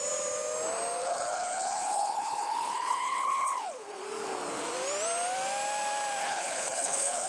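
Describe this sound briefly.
Micro FPV quadcopter's Eachine 1105 5200kV brushless motors spinning 3-inch props, a steady whine that changes pitch with throttle.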